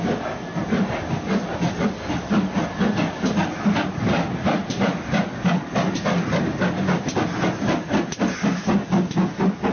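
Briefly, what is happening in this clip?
Double-headed 2-6-0 mogul steam locomotives, ex-SR 31806 and ex-GWR 5322, working a train past at close range.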